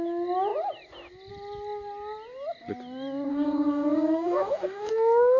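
An animal howling: about three drawn-out calls, each held at a steady low pitch and then rising sharply at the end.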